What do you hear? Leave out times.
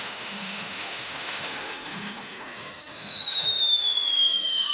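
Castillo firework tower burning.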